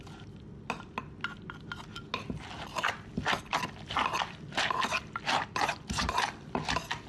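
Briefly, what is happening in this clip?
Wooden pestle knocking in a clay mortar while a metal spoon scrapes and turns shredded green papaya salad: a steady run of irregular knocks and clinks.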